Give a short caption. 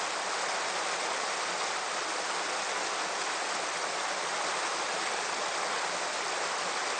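Shallow stream water running steadily over rocks, an even rushing with no breaks.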